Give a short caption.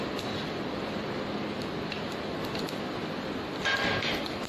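Seeds sizzling and crackling in hot oil in a frying pan.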